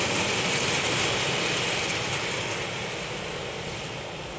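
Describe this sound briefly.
A long freight train's wagons rolling past close by, a steady loud noise of wheels running on the rails.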